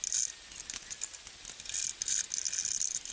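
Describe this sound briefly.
Phillips screwdriver driving a small screw into the plastic bottom cover of a Roborock robot vacuum.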